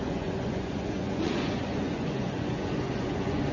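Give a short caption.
Steady machinery noise on a steel gas-cylinder factory floor.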